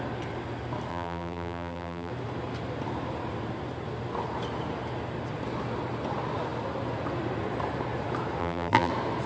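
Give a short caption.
Tennis rally on a hard court.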